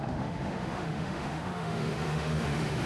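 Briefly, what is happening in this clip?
Several motocross racing quad engines running hard together, a dense buzzing with pitches that waver up and down as the riders work the throttles.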